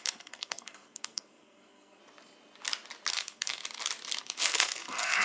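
Plastic packets of fishing spoon lures crinkling and rustling as they are handled, with a short lull about a second in. The crinkling comes back louder near the middle, with a brief sliding, rubbing noise about four and a half seconds in.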